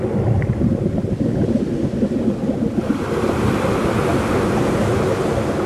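Sea waves on a shore: a steady low rumble of surf, with a wave breaking and hissing up the beach about halfway through.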